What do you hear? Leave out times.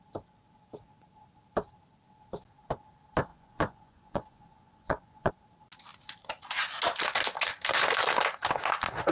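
A chef's knife chops through black olives onto a plastic cutting board in sharp, separate taps.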